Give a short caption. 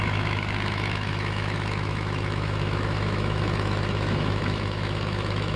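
Heavy diesel machinery running steadily at working speed, its drone holding even throughout.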